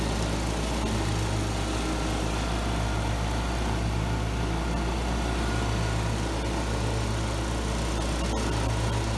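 Riding lawn mower engine running steadily while mowing grass.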